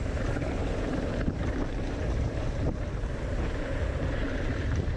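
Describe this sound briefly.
Wind buffeting the handlebar camera's microphone and knobby tyres rolling over loose gravel as a YT Capra mountain bike descends a dirt road, with the rattle and knocks of the bike over stones.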